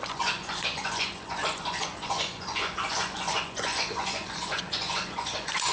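A baby's wet mouth smacking and sucking on a popsicle: many small, irregular clicks, with a sharper click near the end.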